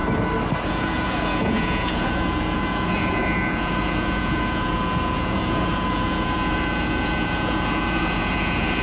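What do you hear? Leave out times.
Older MBTA Red Line subway car running through the tunnel: a steady rumble with whining tones from the running gear.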